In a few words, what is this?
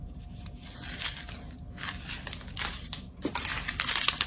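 plastic bag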